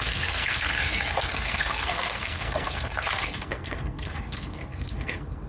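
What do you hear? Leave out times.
Hands squishing cooked eel in a tub of water.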